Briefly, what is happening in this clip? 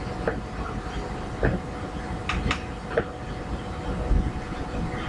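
Steady low rumbling background noise with a faint steady hum, broken by a few light clicks.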